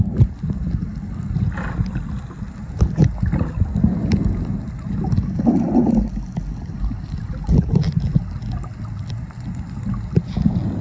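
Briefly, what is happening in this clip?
Muffled underwater noise picked up by a phone held below the surface: a steady low rumble with frequent small knocks and bubbling.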